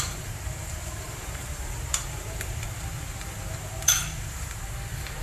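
Instant noodles, sausage and eggs frying quietly in a pan over a low gas flame: a faint steady low rumble with three soft ticks, the loudest about four seconds in.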